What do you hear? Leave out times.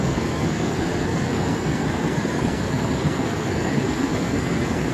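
Mountain stream water rushing and splashing over boulders in a small cascade, a loud, steady, unbroken rush.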